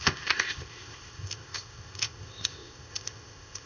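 Paper sticker-pad pages being handled and flipped: a string of soft, irregular ticks and crinkles, about a dozen in all.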